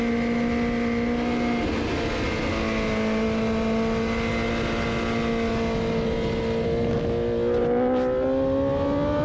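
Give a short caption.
BMW S1000RR inline-four sport bike riding at a steady cruise, heard from on board with wind noise.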